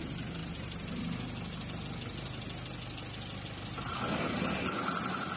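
Diesel engine of a trailer-mounted concrete pump running steadily. About four seconds in its sound changes and gets louder, with a higher pulsing note for about two seconds.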